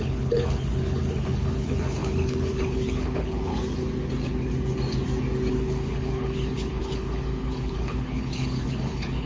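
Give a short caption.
A steady engine hum runs throughout.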